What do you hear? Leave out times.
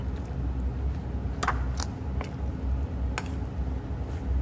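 A fork stirring raw pork pieces through cornstarch in a stainless steel bowl: soft squishing, with a few sharp clinks of the fork against the bowl.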